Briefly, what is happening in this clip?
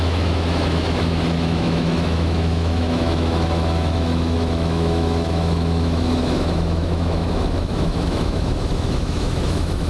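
Super Decathlon's four-cylinder Lycoming engine and propeller droning steadily, heard from inside the cockpit, with its pitch shifting slightly a few times as the aircraft manoeuvres.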